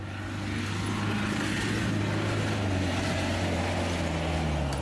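Off-road 4x4 jeep's engine running steadily under load as it crawls over rock, a low drone with a steady hiss over it.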